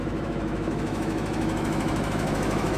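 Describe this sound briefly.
Diesel engine of an Atlas 1404 wheeled excavator running as the machine drives past, a steady fast rattle that grows a little louder.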